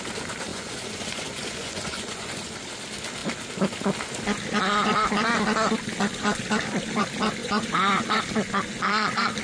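Ducks quacking: a run of many short calls over about six seconds, cutting off suddenly near the end.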